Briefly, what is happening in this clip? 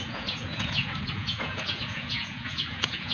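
Scissors snipping sweet potato shoots in an irregular run of short clicks, with leaves rustling and birds chirping in the background.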